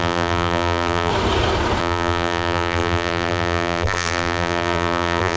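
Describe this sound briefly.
Low rumble of a train that has passed, fading slowly into the distance.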